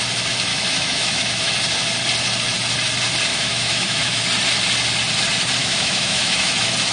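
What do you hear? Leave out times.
New Holland combine harvester running at steady speed as it cuts and threshes rice: a constant low engine hum with an even wash of machinery noise over it.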